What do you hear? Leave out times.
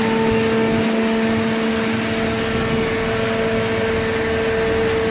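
Small hydraulic cardboard baler's motor and hydraulic pump running steadily: a constant hum with a steady whine.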